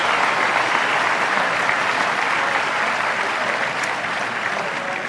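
Audience applauding, the applause slowly dying away.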